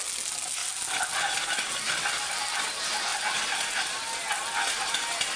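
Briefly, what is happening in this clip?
Spaghetti sizzling in a hot frying pan as beaten egg and grated Parmesan are tossed through it with metal tongs.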